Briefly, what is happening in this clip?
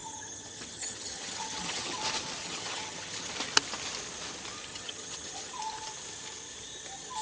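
Forest ambience.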